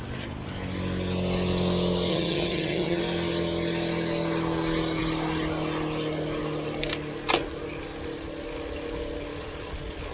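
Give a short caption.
A car passing the cyclists.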